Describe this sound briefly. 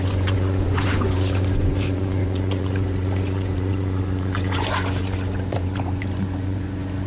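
Boat engine idling with a steady low hum. Water splashes several times beside the hull.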